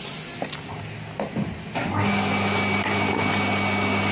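Hard plastic toy dinosaurs and a slab of ice being handled: a few light clicks and taps, the sharpest and loudest about three seconds in. A steady low hum sets in about two seconds in.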